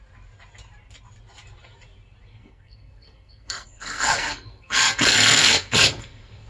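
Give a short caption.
A power tool run in short bursts of the trigger, harsh and mechanical.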